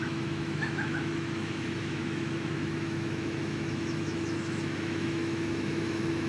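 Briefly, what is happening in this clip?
Heavy road-construction machine's diesel engine running steadily, a constant droning hum that grows slightly louder over the stretch.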